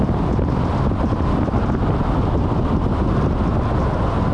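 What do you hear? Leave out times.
Steady road and wind noise of a car driving at speed, with wind buffeting the microphone.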